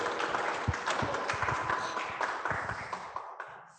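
Congregation applauding in a small church hall, a patter of many hands clapping that thins out and dies away near the end.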